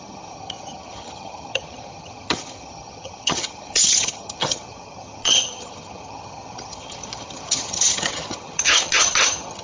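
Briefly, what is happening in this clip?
Flintknapping a Florida coral point: the stone preform being tapped and struck, giving sharp stony clicks and chinks. Scattered single taps come first.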